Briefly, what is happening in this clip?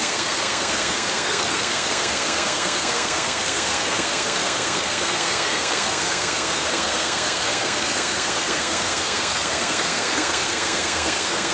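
Mountain river water rushing over rocks, a steady, unbroken flowing sound.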